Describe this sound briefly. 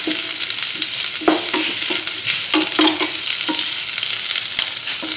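Sliced shallots sizzling in hot oil in a pan as they are sautéed, with frequent scrapes and clicks of the stirring utensil against the pan over a steady frying hiss.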